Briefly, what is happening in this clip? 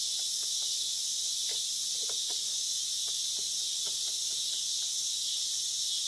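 Steady, loud high-pitched chorus of insects, unbroken throughout. A few faint short animal sounds from the farmyard come through it now and then.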